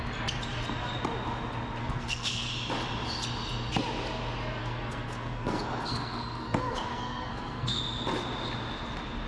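Tennis rally on an indoor hard court: sharp pops of racquets striking the ball and the ball bouncing, about one every second, with short high-pitched squeaks from sneakers sliding on the court. A steady low hum from the hall's ventilation runs underneath.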